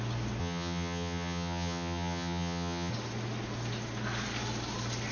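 Steady sizzling hiss of food frying in a hot pan, over a constant low hum.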